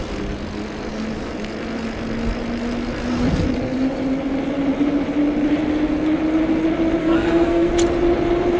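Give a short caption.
Bicycle coasting downhill.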